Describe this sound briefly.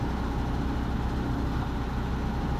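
Farm tractor engine running steadily under a constant load as it pulls a planter, an even drone that barely changes.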